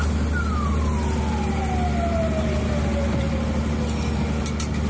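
A steady low motor hum, with one clear tone that rises briefly near the start and then glides slowly downward over about three seconds.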